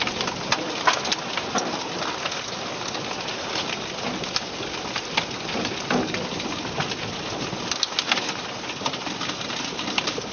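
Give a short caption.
Hail and heavy rain falling on a car and the ground: a steady hiss of rain with many sharp ticks and clacks of hailstones striking, some bouncing off the car's roof and moonroof.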